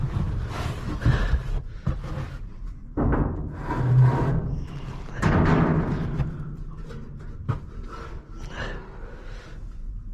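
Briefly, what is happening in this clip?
Dumpster contents being rummaged and shifted by hand.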